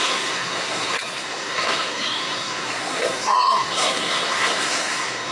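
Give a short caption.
Outdoor forest background: a steady high drone with scattered rustling and scrabbling as the macaques shift on the log.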